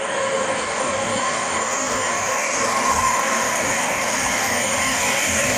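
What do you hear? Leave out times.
Arena crowd roaring and whistling in a dense, distorted wall of noise that slowly grows louder.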